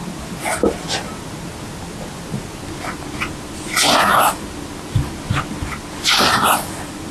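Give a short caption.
A spoon clinking and scraping against a ceramic bowl.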